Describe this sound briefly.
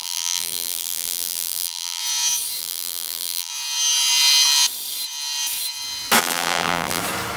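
A benchtop bandsaw running and cutting thin sheet metal, a steady hum with a high hiss.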